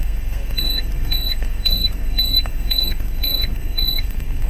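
Innova 5610 OBD2 scanner beeping at each button press as its live-data list is scrolled: seven short high beeps, about two a second. A steady low rumble of the idling car engine runs underneath.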